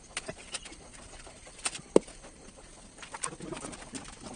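Feathers being hand-plucked from a scalded, wet duck: scattered soft clicks and rips as the feathers are pulled, the sharpest about two seconds in. A bird calls faintly in the background.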